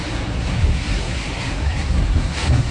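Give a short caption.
Heavy rain lashing a moving van's windshield and body while strong wind buffets it.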